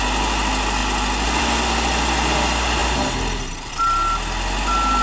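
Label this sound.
backhoe loader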